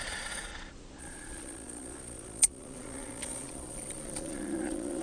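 An engine running at a distance, its pitch slowly rising over several seconds, with one sharp click about two and a half seconds in.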